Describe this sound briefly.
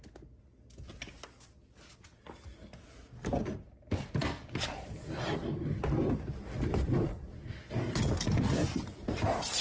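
Cordless drill spinning out seat-rail bolts in four short runs, with knocks and thunks as the car seat is shifted and lifted out.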